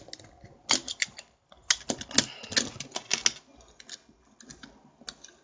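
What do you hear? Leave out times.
Plastic toy construction pieces being handled and fitted together, clicking and snapping in an irregular string of sharp clicks.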